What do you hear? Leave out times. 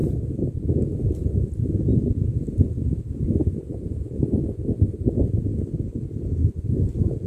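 Wind buffeting the microphone: a loud, continuous low rumble that rises and falls.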